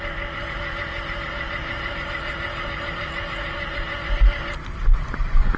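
Steady mechanical whine with several held tones from the tow truck, cutting off suddenly about four and a half seconds in, followed by a run of irregular knocks and low thumps.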